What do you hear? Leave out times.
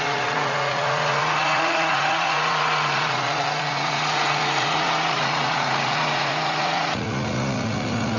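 Chainsaw running under load, cutting through timber in a chainsaw mill.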